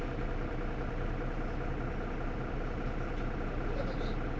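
Mercedes-Benz Citaro city bus engine idling steadily while the bus stands at a stop.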